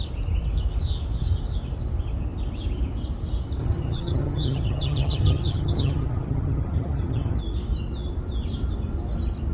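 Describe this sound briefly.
Small birds chirping in quick, repeated twitters over a steady low outdoor rumble.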